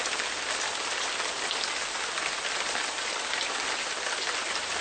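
Steady rain-like hiss with scattered faint ticks and drips.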